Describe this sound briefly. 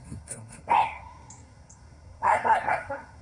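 A small dog barking.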